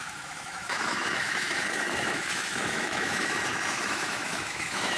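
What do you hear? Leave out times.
Bandsaw cutting through a pine board, the blade rasping through the wood over a steady whine. The cutting noise falls away a few times, leaving the saw running more quietly before the next cut.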